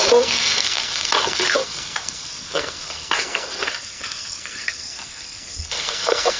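Metal spoon scraping and clinking against a metal pot in irregular strokes as cauliflower and egg are stirred and broken up into a scramble, over a light sizzle of frying.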